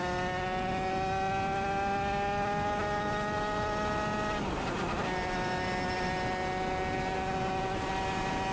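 Two-stroke Derbi DRD engine with a 100 cc Fast kit, pulling through the gears: its pitch climbs slowly, then drops with an upshift just after the start and again about four seconds in. The engine note fades out near the end.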